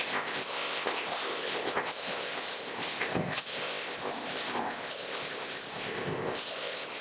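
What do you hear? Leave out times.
Vertical form-fill-seal oat packaging machine with a multihead weigher running.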